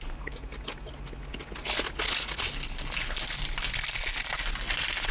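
Foil candy wrapper crinkling as it is handled, faint at first, then a dense crackling from about one and a half seconds in.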